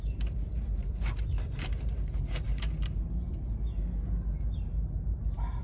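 Knife and fork cutting grilled chicken breast on a foil-lined tray: a series of sharp clicks and scrapes in the first half, over a steady low background rumble.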